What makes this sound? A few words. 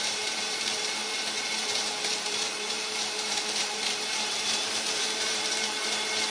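blender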